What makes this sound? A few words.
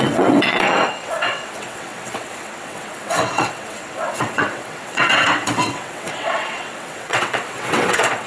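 engine block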